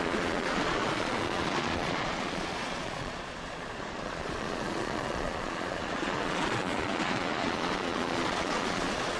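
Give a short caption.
Gentle sea waves breaking on the shore.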